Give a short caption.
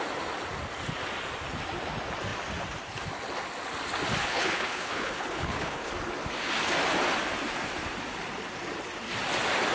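Ocean surf: waves breaking and washing in.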